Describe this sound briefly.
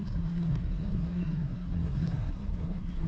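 UAZ off-road vehicle's engine running steadily under load as the vehicle creeps along at low speed, its pitch wavering slightly.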